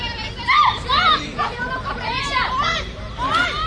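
Several high-pitched young women's voices shouting and cheering in short overlapping calls, the loudest shout about three-quarters of a second in.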